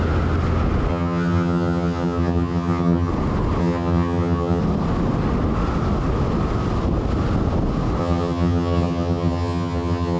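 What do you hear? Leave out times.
MAN LE 280 B 4x4 truck driving along a sealed road: a steady diesel engine drone under tyre noise and wind on the microphone.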